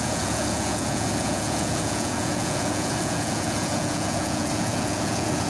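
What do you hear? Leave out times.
Wheat thresher and the engine driving it running steadily while cut wheat is fed in, a constant, dense mechanical noise with a low engine hum underneath.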